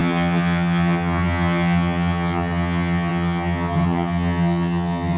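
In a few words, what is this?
combine harvester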